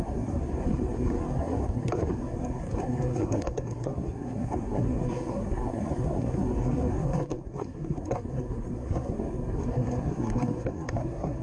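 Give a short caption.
Steady rumble of wind on the microphone and rolling noise of a moving bicycle, with a faint steady hum and a few sharp clicks from bumps.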